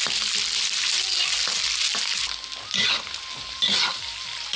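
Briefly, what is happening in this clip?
Slices of cured pork sizzling in a wok as they are stir-fried.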